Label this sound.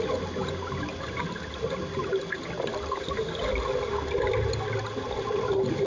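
scuba bubbles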